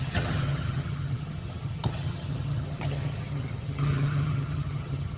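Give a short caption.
A volleyball being passed against a wall in a gym.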